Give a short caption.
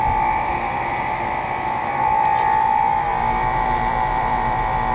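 Outdoor York central air conditioner condensing units running: a steady machine hum with a high steady whine over the rush of the condenser fan.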